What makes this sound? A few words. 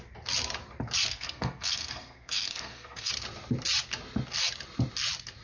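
ratchet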